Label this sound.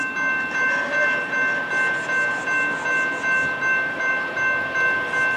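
crossing bell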